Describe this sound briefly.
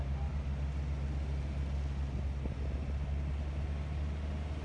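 A vehicle driving on a mountain road.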